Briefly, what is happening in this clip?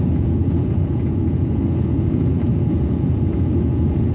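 Loud, steady low drone of a Bombardier Dash 8 Q400's turboprop engines and propellers inside the passenger cabin during approach, with the landing gear down. A few faint steady tones sit above the drone, which holds level throughout.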